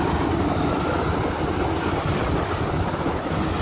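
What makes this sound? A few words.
combine harvester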